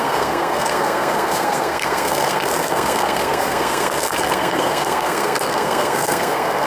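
Steady background hiss with a few faint clicks and smacks of two people eating chicken biryani by hand off banana leaves, clearest about two seconds in and again past four seconds.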